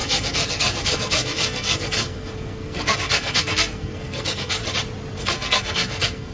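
Fresh ginger root grated on a fine hand grater: quick scraping strokes, about five a second, broken by several short pauses.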